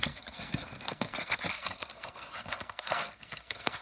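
Hands opening a cardboard trading-card blaster box and sliding the card packs out: a run of quick scrapes, rustles and clicks of cardboard and packaging, with a sharp click at the start.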